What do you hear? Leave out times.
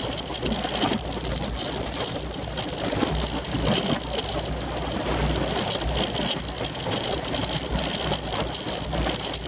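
Steady wind rush and road rumble on the microphone of a camera mounted on a racing bicycle riding at speed.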